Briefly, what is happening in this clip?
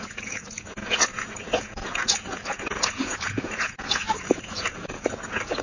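Close-miked chewing and wet mouth smacking of a person eating curry and rice with bare hands: a steady run of short, sticky clicks and smacks, with fingers squelching through rice on the plate.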